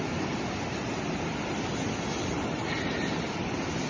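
Fast-flowing floodwater rushing down a street, a steady, even rush of water noise.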